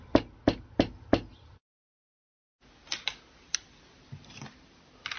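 Five quick knocks of a gloved fist on a door, about three a second. After a second's break come a few light clicks and taps.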